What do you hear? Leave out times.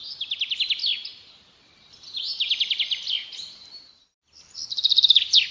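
A songbird singing.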